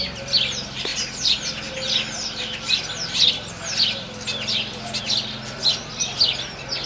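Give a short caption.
A songbird singing.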